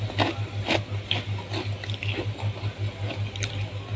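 Chewing a mouthful of crisp-fried corn fritter (bakwan jagung), a short crunch with each bite about twice a second, over a steady low hum.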